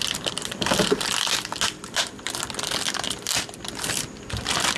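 Clear plastic wrapping around a stack of Play-Doh cans crinkling as it is handled and pulled at, in irregular crackles, the sharpest about one and a half seconds in and again about three and a half seconds in.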